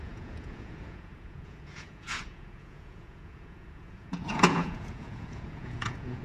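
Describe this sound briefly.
Short plastic clicks and rattles of a car's wiring harness and connectors being handled.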